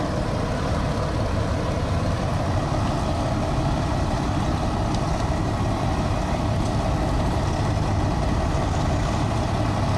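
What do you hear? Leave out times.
A fire engine's diesel engine idling in a steady rumble, broken by a few sharp knocks and clicks.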